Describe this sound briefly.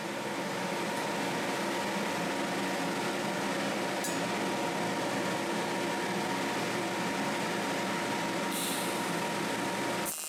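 TIG welder laying a test bead on a cast pot-metal bracket.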